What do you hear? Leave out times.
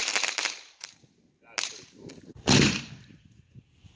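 1.5-inch aerial ball shells fired from mortar tubes.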